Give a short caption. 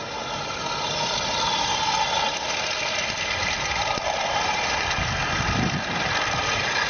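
Live-steam model locomotive and its train of wagons running past on the track, with steam hissing and wheels rolling.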